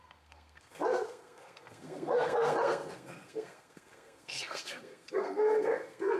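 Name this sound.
dog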